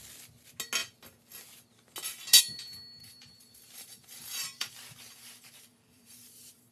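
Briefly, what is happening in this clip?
Perforated steel strut channel being wiped down with a dry cloth: rubbing and scraping along the metal, with scattered metallic clinks as the bars are handled.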